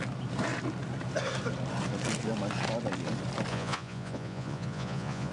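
A vehicle engine idling steadily nearby, a low even hum, with low voices over it.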